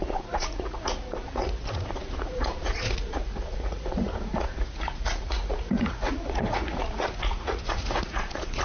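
A close-miked person chewing a mouthful of biryani rice and chicken gravy, with many small, wet mouth clicks and smacks at an uneven pace.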